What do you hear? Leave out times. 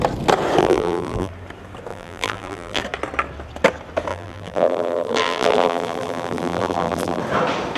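Skateboard wheels rolling on concrete, broken by many sharp cracks of the tail popping and the board landing.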